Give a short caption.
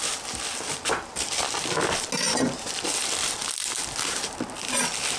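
Plastic bubble wrap crinkling and crackling as it is handled and pulled off a boxed part, in irregular bouts.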